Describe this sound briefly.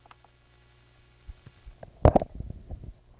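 A steady low hum with a few faint clicks.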